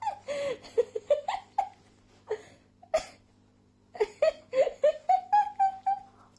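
A person laughing in repeated bursts, with a quick run of rhythmic 'ha-ha' pulses about halfway through that ends in a held note.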